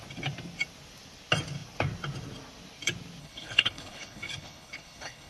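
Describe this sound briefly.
Small wood fire crackling in a barrel barbecue's firebox: irregular sharp pops and clicks.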